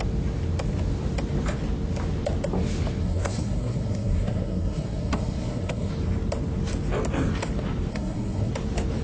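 Irregular light clicks of a stylus tapping and writing on a tablet screen, over a steady hum.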